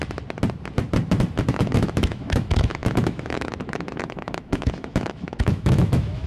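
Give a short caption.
Japanese aerial firework shells bursting in a rapid barrage: deep booms overlapping with dense cracking and popping of the stars.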